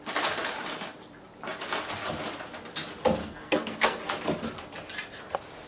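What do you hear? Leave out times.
Wire dog playpen rattling and clanking as a Shiba Inu scrambles up its side and over the top rail.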